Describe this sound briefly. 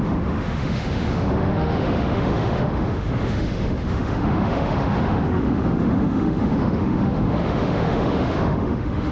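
Wind buffeting a helmet-mounted action camera's microphone during a fast ski run, mixed with the scrape of skis carving on groomed snow.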